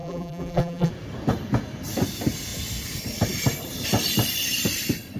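ÖBB Nightjet passenger coaches rolling past as the train pulls out, their wheels knocking over rail joints and points in a steady clickety-clack. A high hissing wheel squeal joins about two seconds in, dips briefly and returns near the end.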